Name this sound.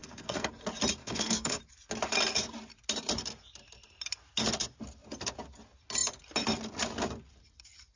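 metal tools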